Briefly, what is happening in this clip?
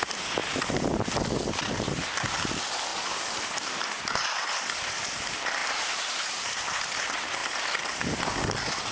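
Skis scraping and hissing over snow while skiing down a mogul run, with wind rushing over the microphone and irregular low buffeting as the skier goes over the bumps.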